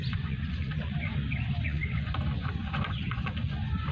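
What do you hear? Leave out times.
Scattered light metallic clicks of a hand wrench turning the bolts that hold an automatic transmission's filter.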